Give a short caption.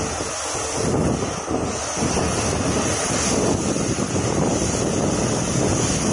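Passenger train running, heard from an open coach window: steady rumble and wheel clatter.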